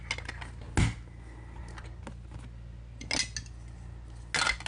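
Plastic Lego Duplo bricks clicking and knocking as they are handled and pressed together, with one sharp snap about half a second in and a few lighter clicks later.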